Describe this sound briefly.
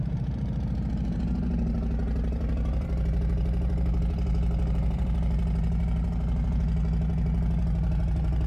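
Cold start of a 2019 Harley-Davidson Road Glide Special's 114 ci Milwaukee-Eight V-twin on its stock cam with a stage-one tune and a Fuel Moto 2-into-1 exhaust.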